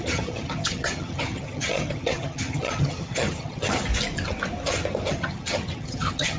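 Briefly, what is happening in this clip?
Close-up wet chewing and lip-smacking of a mouthful of rice and chicken curry, many small mouth clicks in quick succession.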